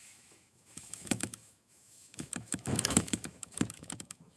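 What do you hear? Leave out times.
Bursts of rapid clicking and rattling from metal parts and tools being handled on a small dirt bike during brake fitting, in several separate clusters.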